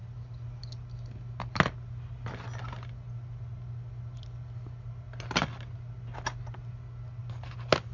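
Small toys being handled and set down on a hard surface: three sharp knocks a few seconds apart and a lighter one, with faint clicks and a short rustle, over a steady low hum.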